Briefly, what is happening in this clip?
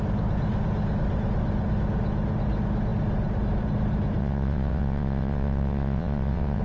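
Faluwa boat's engine running steadily.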